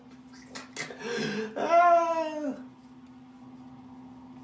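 A man's wordless vocal cry, a held note that drops off at its end, about two seconds in, after a couple of soft clicks; a steady low hum runs underneath.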